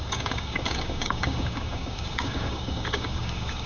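A few faint metal clicks from a socket and extension as a small 5.5 mm bolt is turned by hand, trying to thread into the coil pack and not catching easily. The sharpest click comes about two and a half seconds in, over a low steady hum.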